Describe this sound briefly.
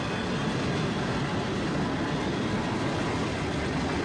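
Mixed freight train's cars rolling past at steady speed: a continuous rumble and rattle of steel wheels on the rails that holds level throughout.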